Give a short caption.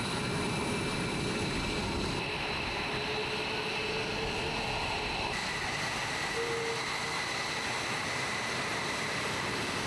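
F-22A Raptor jet engines running at low power while the fighters taxi. The jet noise is loud and steady, with high turbine whines that drift slightly in pitch.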